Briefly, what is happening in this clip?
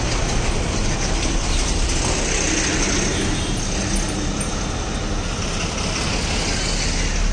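Highway traffic passing close by: a loaded lorry, a car and a bus drive past one after another, engines running and tyres rolling on asphalt.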